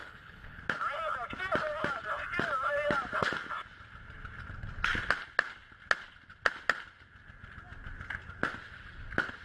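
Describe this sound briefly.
Sustained small-arms gunfire: many sharp shots, irregular and at times in quick strings.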